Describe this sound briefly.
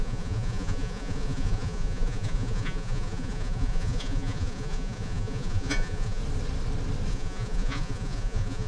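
Collard greens frying in bacon grease in a cast-iron skillet: a steady sizzle, with a few sharp clicks as they are stirred.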